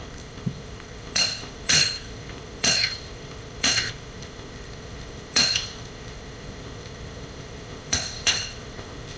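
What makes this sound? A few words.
spoon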